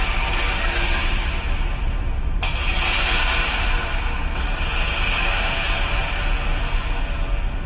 Beyoğlu/Istanbul Province, Turkey - metal drawing
scraping floor of warehouse with long metal beam.
ST250 mic, Dat recorder